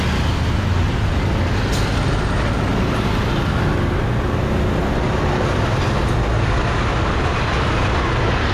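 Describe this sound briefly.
Steady street traffic noise: a low rumble of passing vehicle engines at an even level.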